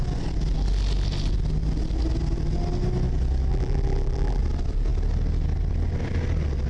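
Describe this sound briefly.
New Flyer D40LF diesel transit bus heard from inside the cabin while driving.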